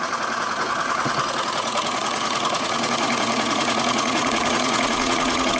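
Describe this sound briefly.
A hundred-year-old Bing single-cylinder tinplate hot air engine running, with a fast, even mechanical clatter that grows steadily louder.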